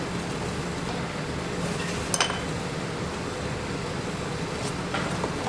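A steady low hum of room machinery, with a few light clicks and taps from tools and a plastic container lid being handled on the work table, the loudest near the end.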